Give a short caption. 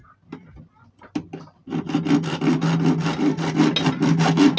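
Red-handled hand blade worked back and forth on a plastic PVC pipe, rasping and sawing.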